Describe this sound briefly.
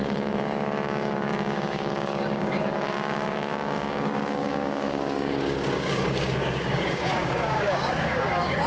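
Two Boeing Stearman biplanes' radial engines droning together in a display pass.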